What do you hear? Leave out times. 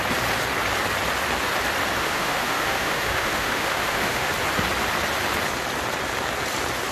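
Heavy rain falling steadily on grass and trees, an even hiss.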